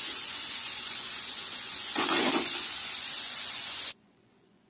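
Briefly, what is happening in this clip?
A kitchen knife cutting through lotus root onto a cutting board a few times.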